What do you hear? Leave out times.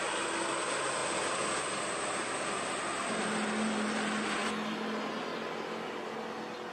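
Diesel engine of a heavily loaded light truck labouring up a hill road, a steady hum over a dense rushing noise that grows louder.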